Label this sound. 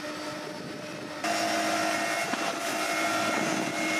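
fire engine pump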